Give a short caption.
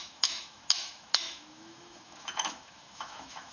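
Light metal-on-metal taps on a hardened lathe chuck jaw clamped in a machine vise, knocking it over a little at a time to bring it level under a dial indicator. There are two runs of sharp taps.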